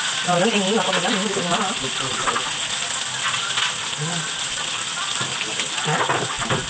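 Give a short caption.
Food frying in hot oil in a pan: a steady sizzle.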